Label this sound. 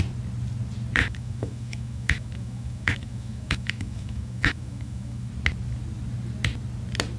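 diamond painting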